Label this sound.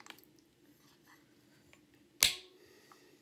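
drink can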